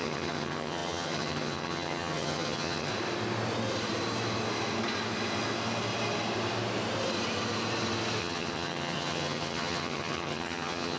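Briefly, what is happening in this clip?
Steady industrial hum of a large factory floor: machinery and ventilation running, a constant low hum under an even rushing noise that barely changes.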